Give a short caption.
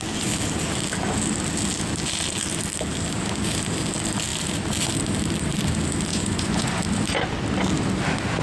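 Dry wood crackling and snapping, with irregular sharp cracks and a few louder snaps, as from a campfire or kindling being broken for it.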